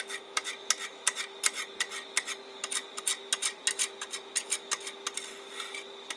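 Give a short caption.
A 1.6 mm stick-welding rod scratched and tapped against a thin steel bracket in quick, irregular clicks and scrapes, trying to strike an arc that does not catch. A steady hum runs underneath.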